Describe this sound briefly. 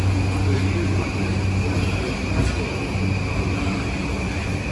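E235 series 1000 electric multiple unit pulling out of the station and accelerating away: a steady low hum and rumble.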